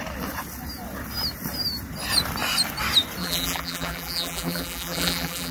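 Beagle whining: a run of short, high-pitched whimpers through the middle.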